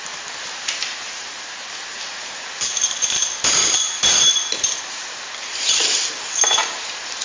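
Heavy iron nunchaku, its sticks and thick chain clinking and knocking together: a few sharp metallic clanks with a high ringing after each, starting about two and a half seconds in.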